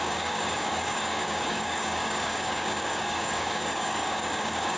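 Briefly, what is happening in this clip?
KitchenAid Artisan tilt-head stand mixer running steadily at high speed, its wire whisk beating powdered whipped-cream mix and ice water into chantilly.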